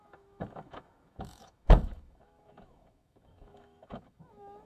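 Electric tailgate of a 2007 Volvo XC70 being slammed repeatedly: several thuds, the loudest about two seconds in, with the whine of the tailgate's motor between them. The tailgate refuses to shut because its rubber seal has been kicked loose.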